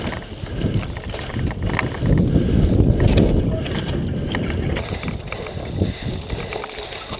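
Mountain bike rolling over sandstone slickrock, heard from a camera on a riding bike: a low, gusting rumble of wind on the microphone and tyre noise that swells and fades, with a few sharp clicks and rattles from the bike.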